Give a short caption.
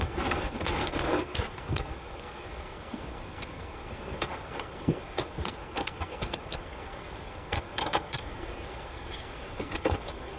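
Wooden jigsaw puzzle pieces clicking and clattering as hands sort and slide them across a table, in irregular clusters of light taps.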